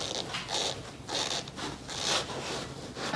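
Quail eggs being pushed by hand into the holes of a foam egg rail: soft rubbing and swishing of fingers and eggs against the foam, about once a second, with a light knock near the end.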